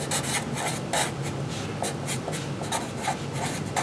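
Felt-tip marker writing words by hand on a white surface, a run of short strokes.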